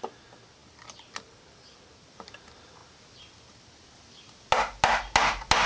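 A small CDI ignition box is knocked against a wooden bench top to shake out the sand and rocks packed inside it. There are faint small clicks and rattles at first, then about six sharp knocks in quick succession near the end.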